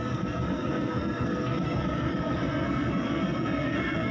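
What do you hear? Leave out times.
WDG4G diesel-electric freight locomotive running and moving slowly at shunting speed. It makes a steady engine rumble with a constant whine over it.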